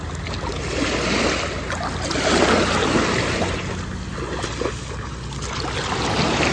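Small sea waves washing in over the sandy shallows at the water's edge, the wash swelling and fading every couple of seconds.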